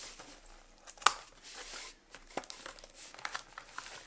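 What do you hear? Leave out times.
Small scissors snipping and scraping at clear packing tape on a cardboard box, with the cardboard and tape crinkling as they are handled.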